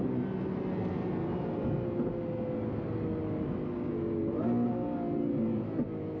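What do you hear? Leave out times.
Lamborghini Aventador SVJ's 6.5-litre V12 through an aftermarket straight-pipe exhaust, heard from inside the cabin. The car first slows, the note jumping up at each downshift.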